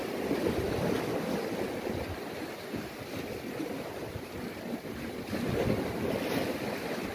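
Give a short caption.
Sea waves washing against shore rocks, a swelling and ebbing rush, with wind buffeting the microphone.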